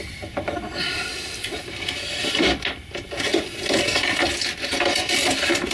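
Loose model railway ballast grit rattling and trickling through a small plastic ballast spreader as it is pushed along the track, with a knock about two and a half seconds in and a busy run of small clicks and rattles after it.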